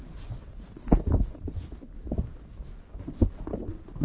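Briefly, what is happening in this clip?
A horse's hooves stepping through snow at a walk, an irregular series of soft thuds.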